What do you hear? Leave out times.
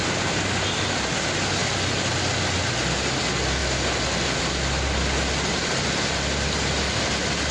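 A small stream cascading over rocks, a steady rush of water.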